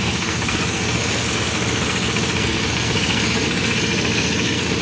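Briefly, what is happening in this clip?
Engine-driven grain thresher running at a steady speed while rice stalks are fed into its threshing drum, giving a continuous engine drone with a dense rushing hiss over it.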